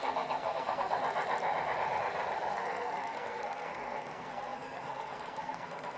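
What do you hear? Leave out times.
HO-scale model freight train running past on its track.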